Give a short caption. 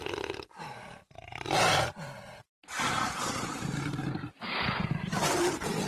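Jaguar roaring, a long string of separate calls spliced together with abrupt cuts and short silent gaps between them.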